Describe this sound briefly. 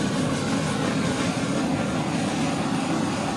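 Handheld gas torch flame blowing steadily over wet acrylic pour paint, a continuous rushing hiss, used to pop air bubbles and bring up cells in the paint.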